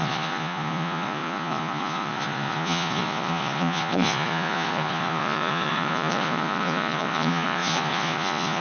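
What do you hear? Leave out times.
A steady machine hum of a few fixed tones, with a handful of short light knocks and taps scattered through it.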